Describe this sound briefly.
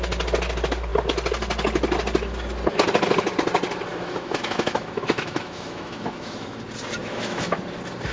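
Refractory mix being packed into a furnace mould by hand: irregular knocks, taps and scrapes of a wooden tamping rod and a shovel, with footsteps on a concrete floor.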